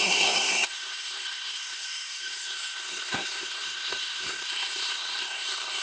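Electric belt sander switched on with a rising whine, then about half a second in settling into a steady whine as it wet-sands a glass pane to a frosted matte finish.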